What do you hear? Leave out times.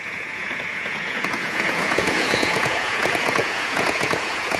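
A gauge 3 garden-railway train running toward and past the listener. Its steady running noise grows louder.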